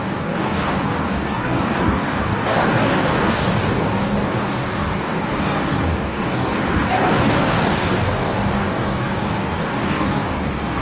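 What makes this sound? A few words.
traffic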